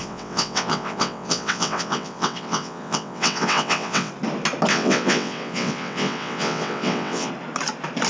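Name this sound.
brick handling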